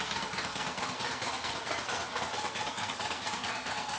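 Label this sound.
motorcycle engine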